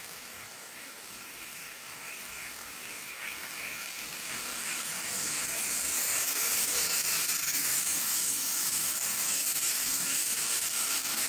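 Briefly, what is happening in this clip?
Gilbert HO model steam locomotives running on track.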